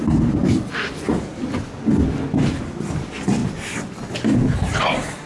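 Irregular footsteps and knocks of work boots on an engineered-wood subfloor, with a few short, indistinct words near the end.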